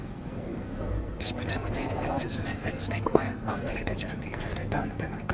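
Hushed whispered speech, unintelligible, starting about one and a half seconds in and running in short breathy phrases, over a faint steady room hum.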